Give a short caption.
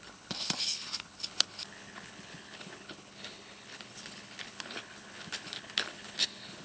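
Light rustling and scattered soft clicks.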